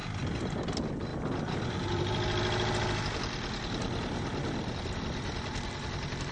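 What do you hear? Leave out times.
Outboard motor running as it drives a small inflatable boat across the water.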